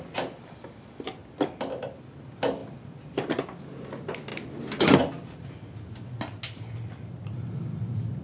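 Scattered clicks, knocks and clatter of tools and objects being handled while a flashlight is fetched, with one louder knock about five seconds in. A low steady hum comes up near the end.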